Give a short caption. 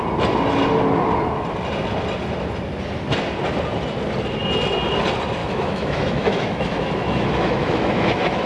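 Diesel street tram running on its rails: a steady rumble with wheel clatter over the track and short horn-like toots now and then.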